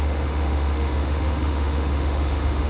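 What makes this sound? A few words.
rumble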